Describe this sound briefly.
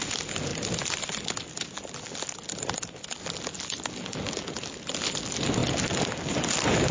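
Blizzard wind gusting over the microphone.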